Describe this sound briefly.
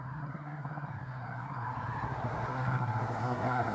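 WDG4 diesel-electric locomotive.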